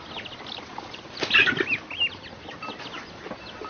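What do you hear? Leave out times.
A flock of domestic ducklings peeping constantly, many short high calls that slide downward.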